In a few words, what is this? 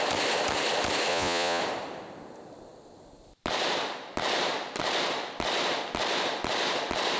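pistol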